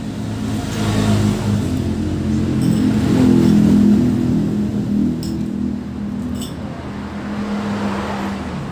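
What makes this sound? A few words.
vehicle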